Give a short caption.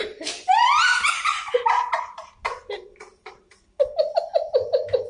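A person laughing in bursts.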